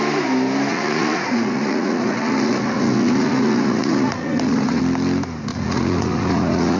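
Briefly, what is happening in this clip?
Car engine revving hard as it climbs a steep, loose, rocky trials hill.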